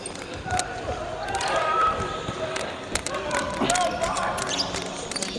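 Basketball bouncing on a hardwood gym court, several sharp knocks at uneven intervals, with players' voices.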